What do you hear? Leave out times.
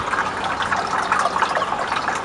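Small solar cascade garden fountain: water trickling and splashing steadily from a tipped bucket into a tree-stump basin and on down into water-filled buckets.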